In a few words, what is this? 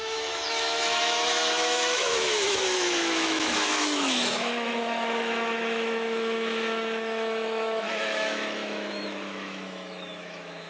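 race car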